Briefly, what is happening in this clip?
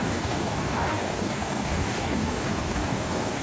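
Muddy floodwater rushing across a road in a steady, unbroken noise, with heavy rain falling on an umbrella overhead.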